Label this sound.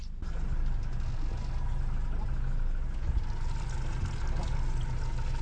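boat engine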